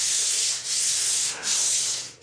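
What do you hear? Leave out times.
Swivel-head drywall pole sander rasping back and forth over a patched, skim-coated sheetrock ceiling.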